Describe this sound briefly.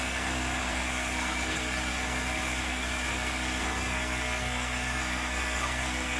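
A steady machine hum and whir that holds at one even level throughout, with a low hum under a constant hiss.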